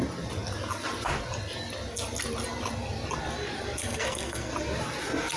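A person chewing a mouthful of grilled tuna sandwich, faint, with scattered soft clicks from the mouth and teeth; the sharpest comes about a second in.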